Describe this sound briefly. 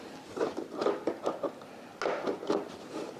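Clear acrylic side-wall panels and plastic support pieces of a small turtle tank being handled and fitted into place: irregular clicks, taps and knocks of plastic on plastic.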